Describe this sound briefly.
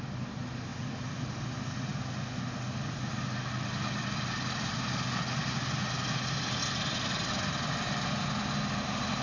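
Claas Lexion 740 combine harvester working under load while cutting wheat: a steady engine drone with fainter high whines from its drives.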